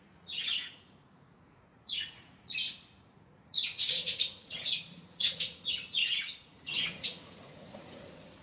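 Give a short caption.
Budgerigars chirping and chattering: short, sharp, high calls in quick runs through the whole stretch.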